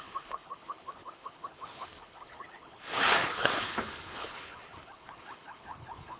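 An animal calling in a fast, even series of short chirps, about five a second. A brief hiss about three seconds in is the loudest sound.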